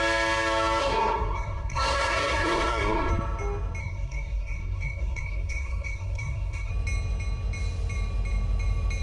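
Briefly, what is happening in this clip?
Diesel locomotive horn sounding two long blasts back to back.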